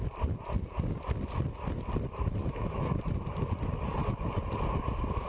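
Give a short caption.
Wind rushing and buffeting over the microphone of a camera mounted on a racing bicycle speeding downhill on asphalt, mixed with the noise of the bicycle tyres rolling on the road. It is a loud, steady, fluttering rush that does not let up.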